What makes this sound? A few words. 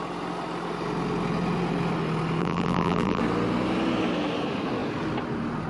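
backhoe engine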